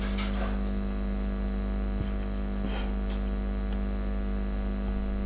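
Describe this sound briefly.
Steady electrical hum, one strong low tone with many fainter higher tones over it, with a few faint short clicks scattered through.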